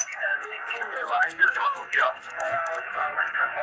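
A distant amateur radio operator's voice received on 40 m lower sideband and heard through the Xiegu X6100 transceiver's speaker. The speech is thin and narrow, with its high notes cut off and a hiss of band noise behind it.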